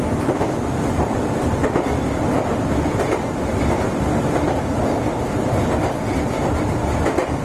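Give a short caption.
Meitetsu electric commuter train running along the line, heard from inside the front car: a steady rumble of wheels on rail with scattered rail-joint clicks and faint whines that slowly rise in pitch.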